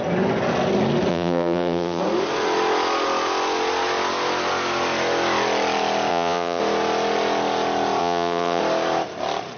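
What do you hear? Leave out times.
Engine of an off-road race buggy revving hard on a dirt track. Its pitch climbs through repeated upshifts and drops as it slows.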